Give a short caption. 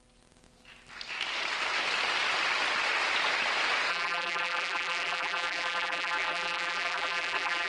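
Audience applauding: a faint hum.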